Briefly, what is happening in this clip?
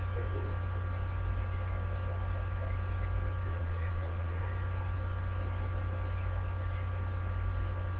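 Steady electrical mains hum, a low constant drone with a few faint steady high tones above it, picked up by the recording's microphone.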